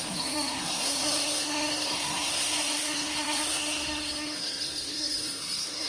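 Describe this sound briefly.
CNC router spindle running with a steady whine while its small bit cuts grooves into an MDF board.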